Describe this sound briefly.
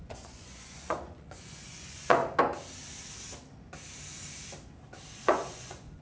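A steel milk jug and a ceramic espresso cup are handled at the machine's drip tray and counter.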